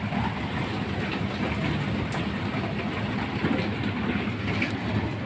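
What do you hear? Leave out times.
Steady rain, an even hiss with faint scattered ticks.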